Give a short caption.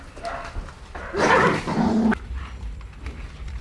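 Dogs being fed pork bones.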